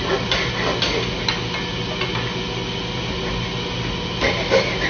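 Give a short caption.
Hacksaw cutting the threaded part of a small rotary switch clamped in a bench vise: light back-and-forth rasping strokes.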